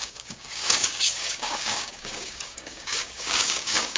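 A plastic toy RC car being worked out of its styrofoam packaging insert by hand: irregular scraping and rubbing of plastic against foam, loudest about a second in.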